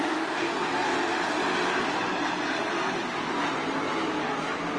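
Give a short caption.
Dirt late model race cars' V8 engines running hard around the track as the field races under green. It is a steady, continuous drone whose pitch keeps rising and falling slightly.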